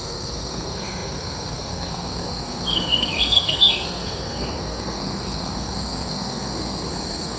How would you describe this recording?
Birds singing, Cicadas sound, Zoom H2n MS+XY